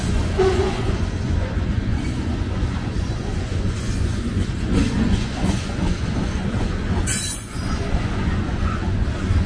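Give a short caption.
Covered hopper cars of a freight train rolling past close by: a steady rumble of steel wheels on the rails.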